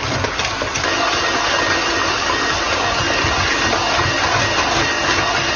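Electric hand mixer running steadily at one speed, its beaters whisking cake batter in a plastic bowl.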